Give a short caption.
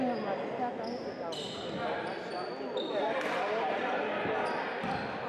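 Indoor basketball game in a gym: a basketball bouncing on the hardwood floor and sneakers squeaking in short, high-pitched chirps, over the steady talk and calls of spectators and players echoing in the hall.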